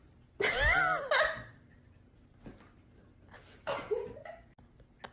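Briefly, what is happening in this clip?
A woman laughing in high-pitched bouts.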